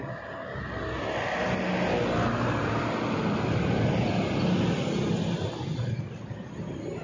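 Road traffic passing close by: a light box truck drives past, its engine and tyre noise building to a peak about midway and then fading, with motorcycles passing as well.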